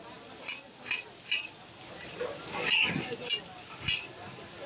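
Metal spatulas clinking and scraping against a wide, shallow metal frying pan while food is stir-fried, about seven sharp clinks at uneven intervals.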